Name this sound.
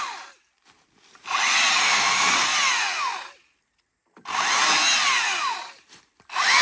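chainsaw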